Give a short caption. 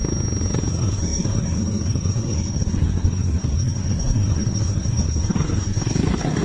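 Kawasaki KVF 750 Brute Force ATV's V-twin engine running at a steady throttle while wading through a muddy, water-filled track.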